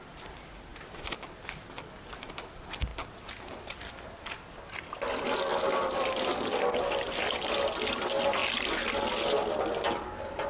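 Running water, a steady splashing rush that starts about four and a half seconds in and stops about four seconds later. Before it, only faint small snaps and rustles of leafy amaranth stems being stripped by hand.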